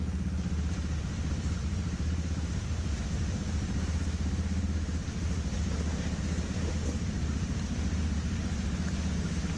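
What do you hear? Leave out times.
ATV engine running steadily under way, a constant low drone with a steady hiss of noise over it.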